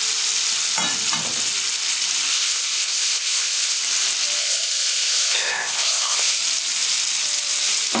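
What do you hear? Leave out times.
Cashew nuts and chicken pieces sizzling in hot oil in non-stick frying pans, a steady hiss. A wooden spatula stirs the food, knocking and scraping against the pan now and then.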